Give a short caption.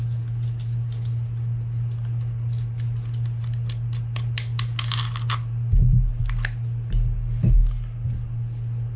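Small clicks, scrapes and taps of hands and a screwdriver working on an opened Penn Spinfisher 550SSG spinning reel.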